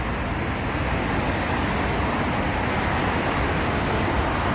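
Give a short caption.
Steady road traffic from a busy multi-lane road, cars passing continuously.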